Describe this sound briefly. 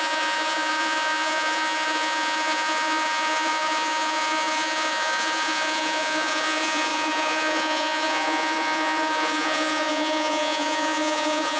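Router spindle of a homemade CNC milling machine running steadily while its bit mills a groove in a wooden board: a constant high motor whine over the rasping noise of the cut.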